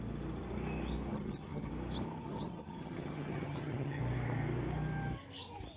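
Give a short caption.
Female kolibri wulung, a sunbird, calling.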